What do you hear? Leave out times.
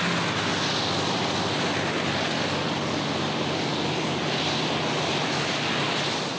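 De Havilland Canada DHC-4 Caribou's twin radial piston engines and propellers during a short-landing rollout on a dirt strip.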